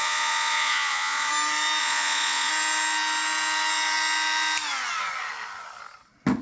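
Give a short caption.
Cordless rotary tool running at a steady high whine while its small bit cleans buildup out of a chrome faucet part.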